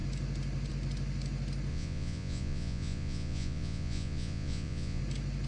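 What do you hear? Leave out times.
An engine running steadily at a constant speed, with light ticking and rattling over it that grows busier in the later part.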